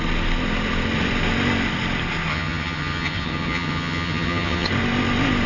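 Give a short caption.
Dirt bike engine running, its pitch rising and falling repeatedly as the throttle is opened and rolled off over rough sandy and rocky ground.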